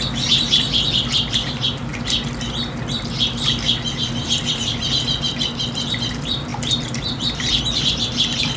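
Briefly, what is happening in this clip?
Small birds chirping in repeated bouts over the splash and drip of a small tabletop fountain's bubbling jet, with a steady low hum underneath.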